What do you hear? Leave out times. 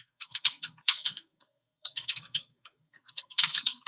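Typing on a computer keyboard: quick runs of keystrokes in several bursts with short pauses between them, as a short line of text is typed.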